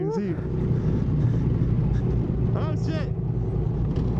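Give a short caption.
Go-kart engine running steadily under throttle, a loud low drone heard from the driver's seat.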